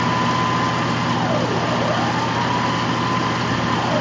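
Emergency-vehicle siren, faint over outdoor background noise: a steady high tone that sweeps down in pitch and back up about halfway through, and starts to dip again near the end.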